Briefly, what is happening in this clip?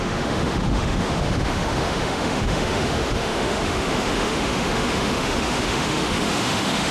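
Waterfall in full flow, a steady loud rush of white water.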